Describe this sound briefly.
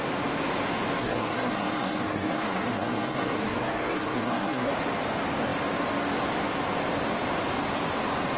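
Steady loud rushing of water, a continuous even roar.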